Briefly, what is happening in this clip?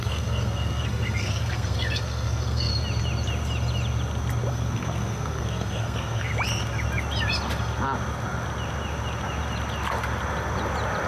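Outdoor birdsong: small birds calling in short, quickly repeated chirp series over a steady high insect-like whine.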